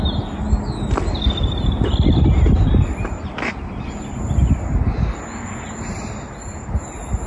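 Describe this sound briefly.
Small birds chirping outdoors.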